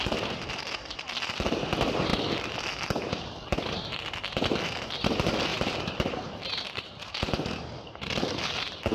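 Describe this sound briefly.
Firework display.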